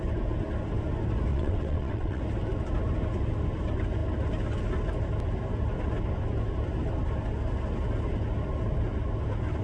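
A passing double-stack intermodal freight train makes a steady, loud low rumble.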